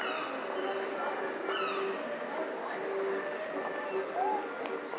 tondatei.de: boulogne, einkaufstraße, akkordeonspieler
Boulogne, France, 30 December 2010, ~17:00